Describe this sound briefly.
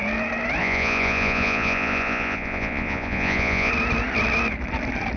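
Radio-controlled cars' motors whining, the pitch rising and falling as the cars speed up and slow down.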